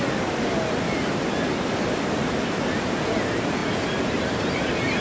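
Niagara Falls' cascading water heard from close below: a loud, steady rushing roar of falling water and spray.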